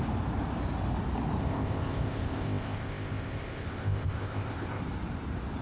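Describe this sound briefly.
Street traffic: cars driving past in a steady wash of road noise.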